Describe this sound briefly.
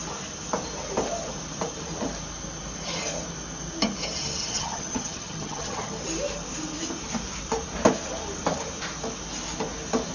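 A metal spoon stirring thickening milk in a steel saucepan, scraping and clinking against the pan at irregular intervals.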